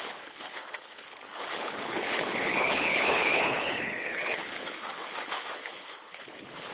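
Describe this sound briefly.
Skis scraping and carving on hard-packed snow in turns.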